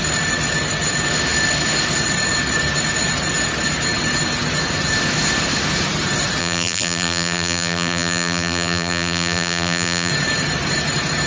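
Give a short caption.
Farm tractors and corn-silage machinery running steadily.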